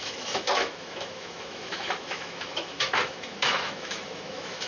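A few separate sharp knocks and clicks as the upright vacuum cleaner and its cord are handled, the loudest about three and a half seconds in, over a low steady background.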